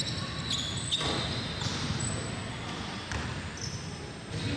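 A basketball bouncing on a hardwood gym floor during play, with several brief high-pitched squeaks of sneakers on the court.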